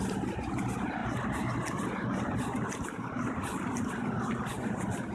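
Car engine and road noise heard from inside the cabin as the car drives off: a steady low hum under a wash of noise.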